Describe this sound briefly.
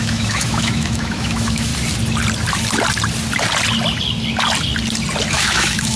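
Hands splashing and sloshing in shallow muddy water while feeling for fish.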